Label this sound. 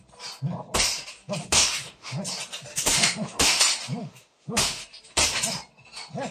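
punching bag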